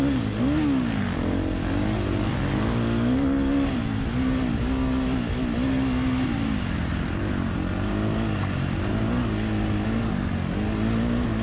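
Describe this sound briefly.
Dirt bike engine running hard, its revs rising and falling constantly under throttle.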